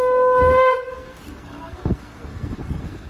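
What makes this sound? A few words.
conch shell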